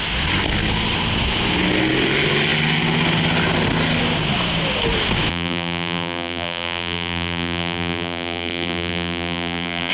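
A small boat's engine revving as the boat crosses a surf bar through breaking waves, its pitch rising and falling several times as the throttle is worked over the swell. Under it, a steady rush of surf and wind.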